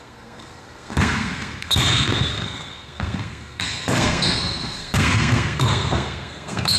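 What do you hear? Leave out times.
Basketball bouncing hard on a hardwood gym floor, with sneakers squeaking between the bounces.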